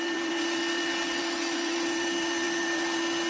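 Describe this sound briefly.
Fulltek PA-3713 CNC machining center running: a steady, loud whir of motors and air. Several steady whining tones ride on top of it and drop out briefly and come back a few times.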